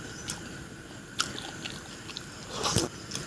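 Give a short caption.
A person biting into and chewing pani puri, crisp fried puri shells stuffed with mashed potato.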